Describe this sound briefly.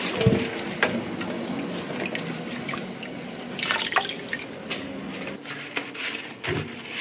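Zongzi leaves being washed by hand with a sponge in a metal basin of water: irregular splashing, dripping and wet rubbing, with a few louder splashes as leaves are lifted out.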